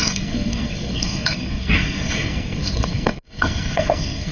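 Hands kneading flour and oil into luchi dough in a stainless steel bowl, with a few sharp metallic clinks against the bowl. The sound cuts out for an instant about three and a half seconds in.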